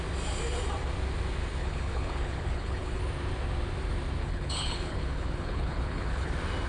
The rest of the ship-breaking yards, Sony PCM D50 + Soundman OKM II
24 June, ~15:00